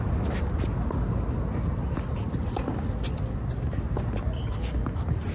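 Tennis rally: sharp pops of a racket striking the ball, about every one and a half seconds, with the two strongest hits about midway and near the end and fainter ones between.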